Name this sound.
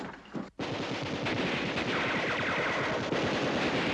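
machine gun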